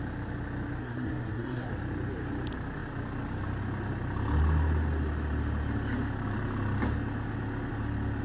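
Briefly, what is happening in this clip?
Backhoe loader's diesel engine running steadily, revving up several times as the front loader bucket is raised, with a few sharp knocks.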